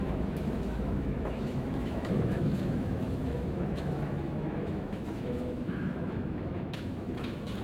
Neuss, Deutschland - museums island hombroich, rocket station, abraham building
Inside the cellar of the Abraham building at the museums island hombroich. The sound of video installations under the title. Abandoned City presented by the Julia Stoschek collection here during the Quadrifinale plus voices of the visitors.
soundmap d - social ambiences, topographic field recordings and art spaces
Neuss, Germany